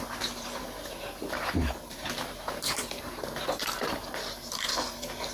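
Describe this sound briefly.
Close-miked eating: people biting, chewing and crunching food, with many irregular short clicks, crackles and mouth smacks.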